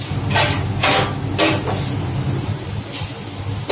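Several short scraping or rustling noises, each brief and irregularly spaced, over a steady low hum.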